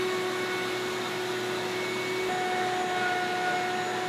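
A router mounted in a shop-made horizontal mortiser runs steadily while it cuts an end-grain mortise in a cherry rail. Its tone shifts about halfway through.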